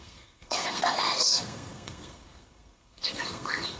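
A person whispering in two short bursts, one about a second in and one near the end.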